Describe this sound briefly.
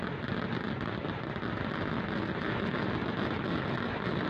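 Massed firecrackers and aerial shells of a Kerala temple fireworks display (vedikkettu) going off in a dense barrage. The bangs come so fast that they run together into one steady, loud noise.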